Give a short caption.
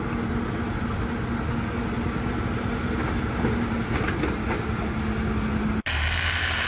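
Diesel engine of a CAT hydraulic excavator running steadily under working load while it digs.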